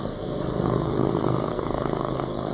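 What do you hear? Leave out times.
Tabby cat purring steadily while being scratched under the chin.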